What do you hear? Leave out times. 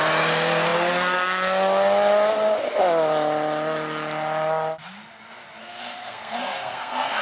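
Rally car engines revving hard.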